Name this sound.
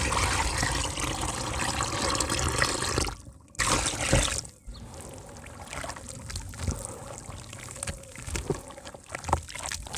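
wet dirt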